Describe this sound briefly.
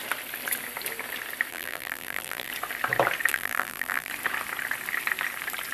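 Chicken pieces sizzling steadily as they shallow-fry in hot oil in a non-stick frying pan, with scattered sharp clicks and pops through the hiss.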